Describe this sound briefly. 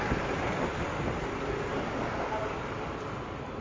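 Steady riding noise from a Yamaha Aerox 155 scooter moving through city traffic: a rush of engine, wind and road noise.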